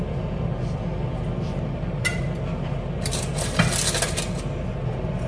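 A slotted spatula scraping and clinking against a baking dish and a plate as roasted sweet potato is served out, with a cluster of clinks and scrapes about halfway through.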